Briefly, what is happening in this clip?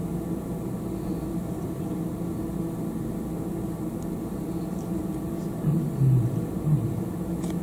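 Steady low mechanical hum, like a motor or idling engine.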